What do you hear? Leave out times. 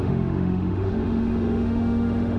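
A Suzuki GSX-R150's single-cylinder engine running through an aftermarket WRX GP5 K1 full-system exhaust, heard from the rider's seat. The revs fall and rise again several times with the throttle and gear changes as the bike slows.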